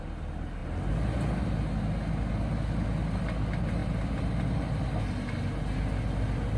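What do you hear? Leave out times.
Jeep Wrangler LJ's 4.0-litre straight-six engine running under load as the Jeep crawls up a rocky trail.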